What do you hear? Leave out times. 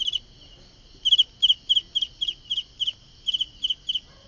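Cricket chirping.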